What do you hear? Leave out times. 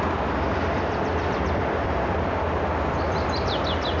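Steady rushing outdoor background noise with a low hum under it. A small songbird sings over it, three runs of quick chirps.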